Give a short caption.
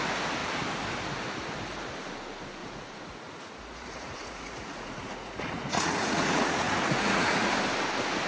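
Small sea waves breaking on a sandy beach.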